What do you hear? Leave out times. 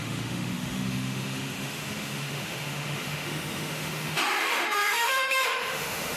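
Road traffic with buses sounding multi-tone 'telolet' air horns as motorcycles and buses approach and pass.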